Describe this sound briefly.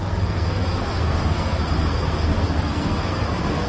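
Steady background noise: a low hum under an even hiss, with a faint high pulsing trill.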